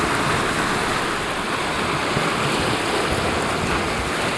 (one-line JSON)
{"title": "Kariba Lake, Sinazongwe, Zambia - windy morning at Kariba...", "date": "2016-08-10 10:16:00", "description": "...in the middle of the night I had already heard the rigs go home and the winds picking up… a night/ day of bad business for the kapenta rigs…\nhowever, this recording became something like our signature sound during the Zongwe FM broadcasts of women across the lake…", "latitude": "-17.26", "longitude": "27.48", "altitude": "487", "timezone": "GMT+1"}